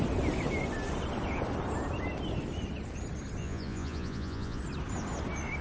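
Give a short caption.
Nature-ambience background track.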